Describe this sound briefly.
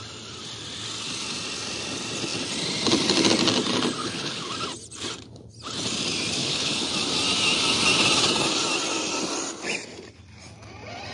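Axial SCX10-series 1/10-scale RC rock crawler driving over loose rocky dirt: its electric motor and gear train whine over the crunch of tyres on gravel.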